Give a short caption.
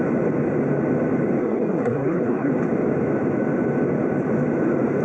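Inside the cabin of a Boeing 737-800, its CFM56-7B turbofan engines running at taxi power: a steady rumble with a few steady high tones over it.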